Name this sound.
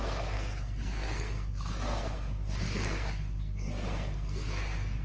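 waves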